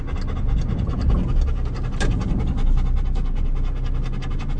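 Golden retriever panting rapidly with its mouth open, inside a moving car's cabin over the low rumble of the engine and road. One sharp click about two seconds in.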